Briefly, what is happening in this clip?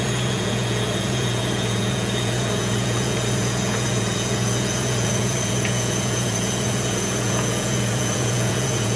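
Steady low hum of a rolled-ice-cream machine's refrigerated cold plate, its compressor running.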